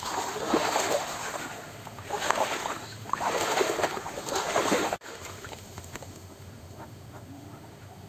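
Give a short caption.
Shallow muddy water sloshing and splashing around a person's legs as he wades, in uneven bursts of strides.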